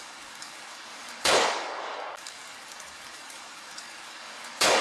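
Two pistol shots from a Walther P22 firing .22 LR, about three and a half seconds apart, the first about one and a half seconds in and the second near the end, each ringing out briefly.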